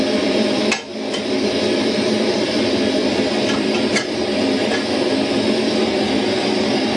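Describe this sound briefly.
Hand hammer striking the rivet at the pivot of a pair of forged blacksmith's tongs on the anvil, peening the rivet over, with a steady loud roar underneath.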